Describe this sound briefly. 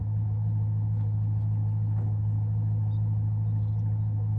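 Holden VY SS Crewman's 5.7-litre V8, fitted with a mild cam and twin dump exhaust, idling steadily and loud, heard right at the exhaust outlets.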